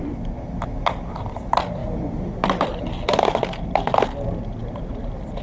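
Small paperboard ice cream box being opened by hand: a run of sharp crackles and clicks as the cardboard lid is torn open and folded back, thickest near the middle, over a steady low hum.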